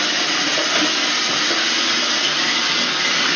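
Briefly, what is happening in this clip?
Robot vacuum cleaner running steadily: an even hiss of its motor and brushes with a few steady hums underneath.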